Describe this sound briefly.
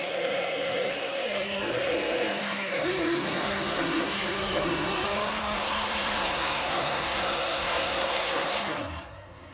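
Modified 4x4 pulling truck's V8 with open headers running flat out under load as it drags the weight-transfer sled.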